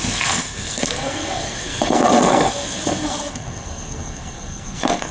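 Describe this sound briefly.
Crisp, double-fried potato French fries rattling and clicking in a wire-mesh strainer and dropping onto a plate.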